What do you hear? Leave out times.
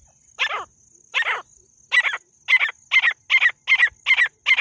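Female francolin (teetar) giving a loud series of harsh call notes.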